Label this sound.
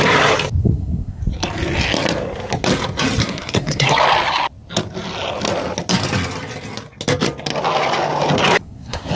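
fingerboard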